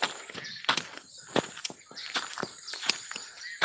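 Footsteps of a person walking through forest undergrowth, irregular steps with leaves and brush rustling between them.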